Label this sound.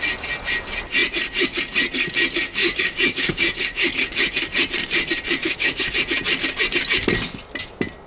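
bow saw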